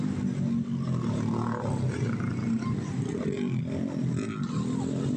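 Several dirt bike engines running and revving at once, a dense, overlapping engine drone.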